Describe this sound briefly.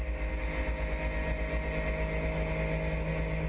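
Porsche GT3 Cup race car's flat-six engine heard from inside the cockpit. It runs at fairly steady revs, with slow rises and falls in pitch and a few abrupt steps up and down.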